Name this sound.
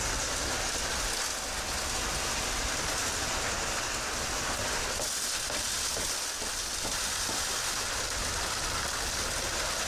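concrete pump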